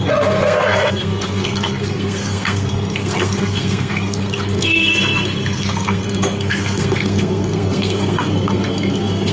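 Hands squishing and kneading raw chicken in a wet yogurt-and-spice marinade in a steel bowl, with soft wet squelches and faint clicks over a steady low hum. A brief high-pitched chirp comes about four and a half seconds in.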